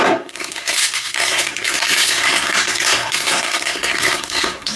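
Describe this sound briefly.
Foil packaging of an HP 305 tri-color ink cartridge crinkling as it is unwrapped by hand, with small clicks and rustles.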